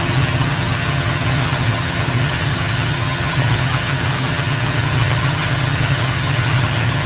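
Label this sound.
hum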